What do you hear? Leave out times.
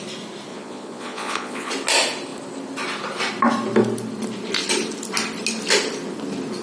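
Tap water running into a ceramic sink while a paintbrush is rinsed under it, with scattered clicks and knocks.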